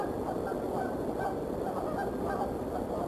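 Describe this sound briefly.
Geese honking, many short overlapping calls in a continuous chorus.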